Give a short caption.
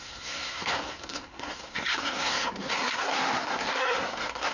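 Styrofoam packing blocks creaking, squeaking and scraping as they are handled and pulled apart.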